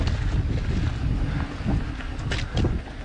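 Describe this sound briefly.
Wind buffeting a mountain biker's camera microphone and tyres rumbling over a dry dirt trail on a fast descent, with frequent knocks and rattles from the bike as it hits bumps.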